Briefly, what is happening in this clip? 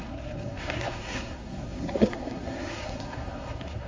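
Steady wind rumble on the microphone, broken by three short knocks.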